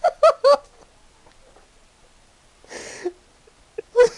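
A person laughing over a voice call: three quick high 'ha's just after the start, a breathy outburst about three seconds in, and another short laugh near the end.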